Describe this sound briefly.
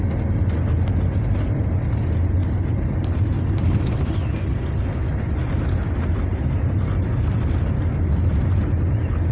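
Car driving on a rough dirt road, heard from inside the cabin: a loud, steady low rumble of engine and tyres, with a few faint knocks and rattles.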